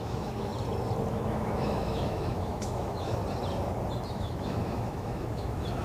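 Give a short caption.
Birds chirping in short, scattered high calls over a steady low outdoor rumble.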